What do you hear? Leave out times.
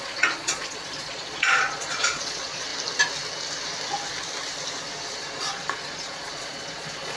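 Sliced onions frying in hot oil in an aluminium pressure cooker: a steady sizzle, with many clicks and scrapes from a metal slotted spoon tapping and stirring against the pot.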